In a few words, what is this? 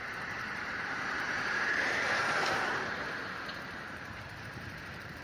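street ambience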